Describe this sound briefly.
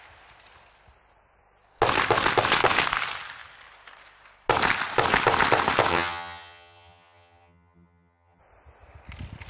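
Automatic rifle fire in a night firefight.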